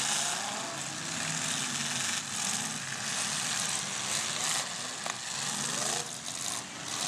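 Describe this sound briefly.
Several demolition derby cars' engines running and revving together, their pitch rising and falling.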